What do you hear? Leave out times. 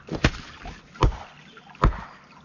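Wooden stakes being sharpened and driven.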